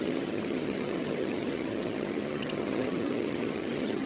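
Steady rushing of flowing river water, with a few faint, scattered high ticks.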